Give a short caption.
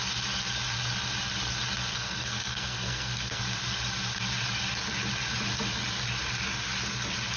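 Meat-wrapped asparagus and carrot rolls frying in oil in a non-stick pan.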